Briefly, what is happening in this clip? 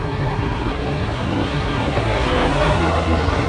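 City street traffic: cars and motorbikes passing on the road, a steady rumble with several vehicles swelling past in turn.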